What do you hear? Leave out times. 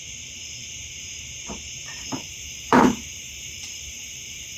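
Mostly quiet, with a few isolated clicks and knocks of a screwdriver and metal parts as the buttstock is screwed back onto a Marlin 1894C lever-action rifle.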